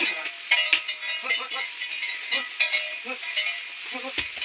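Cattle walking round on a layer of paddy straw, trampling it to thresh out the rice grain: repeated metallic clinking like neck bells, with the straw rustling underfoot.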